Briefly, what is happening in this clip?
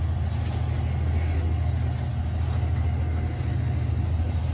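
Fully loaded coal train climbing a grade: a steady low drone from its Aurizon diesel locomotives working under load, with the coal hopper wagons rolling past and their wheels running on the rails.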